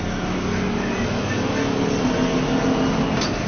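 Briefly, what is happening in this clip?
Crown school bus engine running under way, heard from inside the cab.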